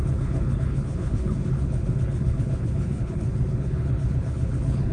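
Steady low rumble inside a stationary car's cabin: the car's engine idling while it waits at a red light.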